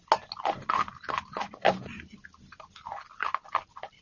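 Close-up biting and chewing of brittle, dry clay-like squares: a quick string of crisp crunches, strongest in the first two seconds, then quieter chewing crunches.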